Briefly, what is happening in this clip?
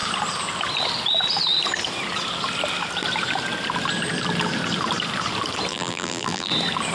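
Small songbirds calling and chirping over a steady outdoor hiss.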